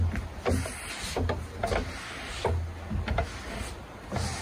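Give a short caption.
Scouring sponge's abrasive pad scrubbed back and forth over a wet wooden tabletop in quick repeated rough strokes, with dull low knocks now and then.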